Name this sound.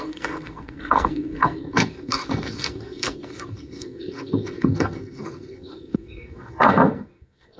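wooden boards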